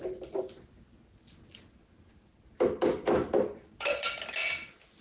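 A tin can knocking and clinking against a glass bowl as canned chickpeas are shaken out of it. It comes as a quick run of about eight knocks starting about two and a half seconds in.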